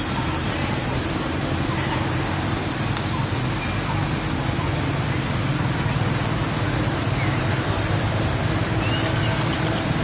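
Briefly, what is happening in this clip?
Steady low rumbling outdoor background noise, with a faint steady high-pitched hum above it.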